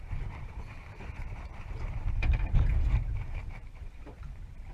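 Water slapping against the hull of a small aluminium boat, with wind rumbling on the microphone. A few sharp knocks and clicks about two and a half seconds in, where it gets briefly louder.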